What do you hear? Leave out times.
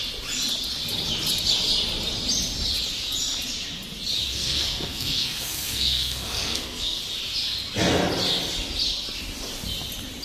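Many small birds chirping continuously in a busy twittering chorus.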